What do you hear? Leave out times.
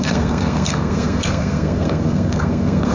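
Close-up eating sounds of people chewing a beef stew with rice: wet chewing, lip smacks and small mouth clicks scattered through, over a steady low hum.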